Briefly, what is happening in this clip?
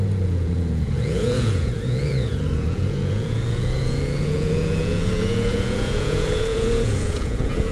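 Yamaha FJ-09's inline-three engine pulling hard from the rider's seat, rising steadily in pitch through a gear.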